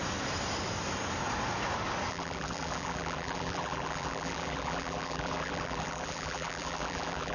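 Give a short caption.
Double-stack intermodal freight cars rolling past: a steady rumble and rattle of wheels on the rails. High-pitched wheel squeal comes and goes several times.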